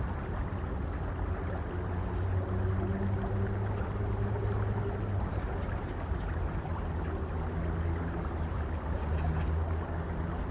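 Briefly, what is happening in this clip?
Shallow stream running over a rocky bed, a steady rush of flowing water, over a low continuous hum.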